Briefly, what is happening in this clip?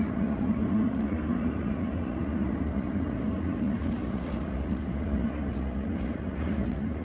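Boeing 777 jet engines idling as the airliner taxis: a steady rushing noise with a constant low hum.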